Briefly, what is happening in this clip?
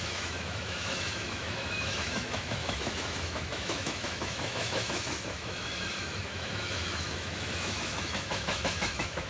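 Steel-wheeled coal hopper cars of a freight train rolling past close by: a steady, loud rumble with rapid clicking as the wheels cross rail joints.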